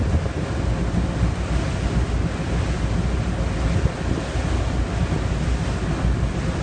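Wind blowing across a phone's microphone: a steady, buffeting low rushing noise with no distinct events.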